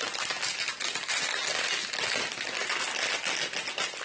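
Thin plastic sweet wrappers crinkling and crackling as they are handled and pulled open by hand, in a dense run of small crackles and clicks.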